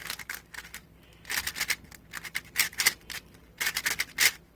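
A GAN 356 Air SM magnetic 3x3 speedcube being turned quickly by hand, its plastic layers clacking in about four quick runs of clicks.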